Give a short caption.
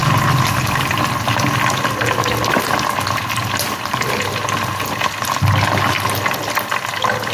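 Small sun-dried croakers frying in oil in a pan, sizzling steadily with scattered crackles and pops. A faint steady whine runs underneath.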